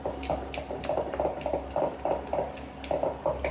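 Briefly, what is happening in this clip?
Metal spoon beating thick gram-flour batter for dhokla in a glass bowl.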